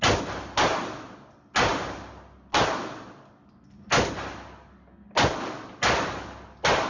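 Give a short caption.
Handgun fired repeatedly in an indoor shooting range.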